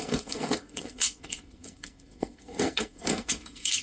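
Utility knife slitting the packing tape on a cardboard box: an irregular series of short scrapes and sharp clicks of the blade and the handling of the box.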